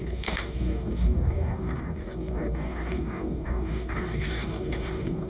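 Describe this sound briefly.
Steady low room hum with small handling noises on a table.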